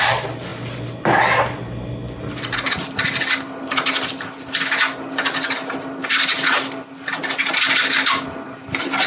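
Kitchen knife slicing through pounded-thin chicken breast onto a cutting board: a run of soft, repeated sawing strokes, with a single sharper knock about one and a half seconds in.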